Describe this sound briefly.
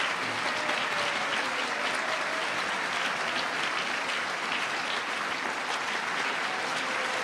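Theatre audience applauding steadily, with dense, even clapping and no break.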